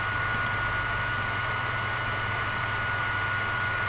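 Two quick computer mouse clicks about half a second in, over a faint steady high-pitched whine and low electrical hum.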